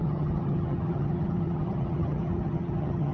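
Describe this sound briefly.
A steady low engine hum, like a motor vehicle running, with no change in pitch.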